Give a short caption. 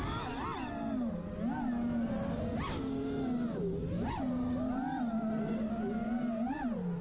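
6S freestyle FPV quadcopter's T-Motor F40 Pro 4 1950kv brushless motors and props whining, the pitch swooping up and down sharply with throttle punches.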